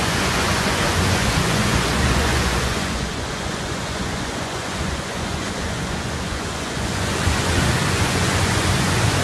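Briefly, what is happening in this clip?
Muddy river in flood after heavy rains, its fast, churning water rushing past with a loud, steady noise.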